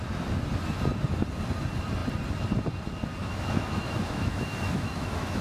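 Ultra Heavy-lift Amphibious Connector (UHAC) tracked amphibious vehicle driving up out of the surf onto the sand: engine running with a steady low rumble, the treads knocking over and over, and a faint steady high whine.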